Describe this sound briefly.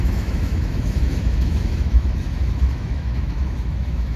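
Covered hopper cars of a slow-moving freight train rolling past: a steady low rumble of steel wheels running on the rails.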